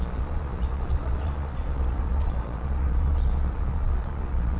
all the mornings of the ... - feb 4 2013 mon
Maribor, Slovenia, 4 February 2013, 08:40